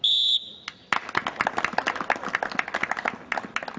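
A referee's whistle sounds one short, loud blast, and about a second later a small group of people begins clapping.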